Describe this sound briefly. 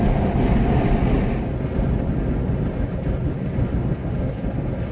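Steady road and engine noise inside a car's cabin while driving.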